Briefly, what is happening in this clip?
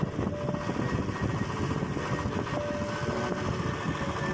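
Motorcycle engine running steadily as the bike is ridden along a road, with wind rushing over the microphone.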